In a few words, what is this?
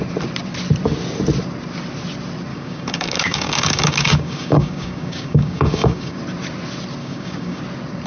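playing cards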